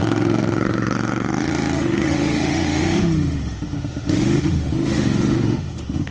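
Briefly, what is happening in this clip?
Racing riding lawn mower's engine running hard, repeatedly revving up and dropping back.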